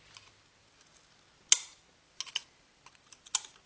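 Small, sharp metallic clicks of a thin flathead screwdriver prying the fork seal's retaining clip out of a Yamaha YZ426F fork's outer tube, about half a dozen scattered clicks with the loudest a little under two seconds in.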